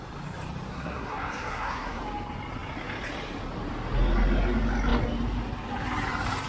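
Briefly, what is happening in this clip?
Road traffic heard from a moving motorcycle: the engine's low rumble and rushing noise over the microphone.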